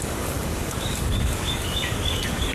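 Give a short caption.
A small bird calling a quick run of about seven short chirps, each falling in pitch, over steady outdoor background noise, with a few faint clicks.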